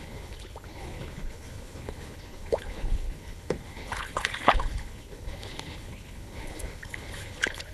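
Water splashing and sloshing against a small boat, with light knocks and clicks, as a hooked largemouth bass thrashes at the surface and is landed. Two louder splashes come about four and a half seconds in and again near the end.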